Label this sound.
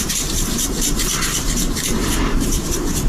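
spice shaker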